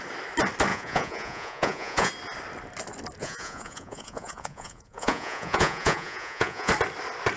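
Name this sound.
revolver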